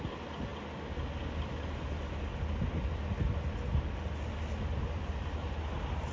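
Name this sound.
truck engine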